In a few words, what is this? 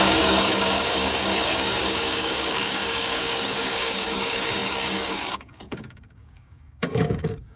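cordless ratchet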